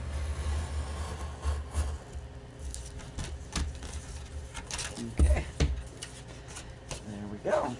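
Craft knife blade dragging through chipboard, a low scraping for about three seconds, followed by several sharp taps and clicks as the cut board and knife are handled on the cutting mat.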